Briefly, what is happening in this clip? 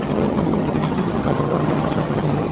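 CSX freight train's cars rolling past at close range: a steady, even rumble and clatter of steel wheels on the rails as covered hoppers, boxcars and tank cars go by.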